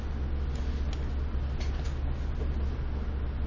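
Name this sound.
background hum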